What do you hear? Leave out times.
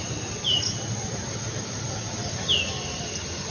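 Outdoor insect chorus, a steady high-pitched drone.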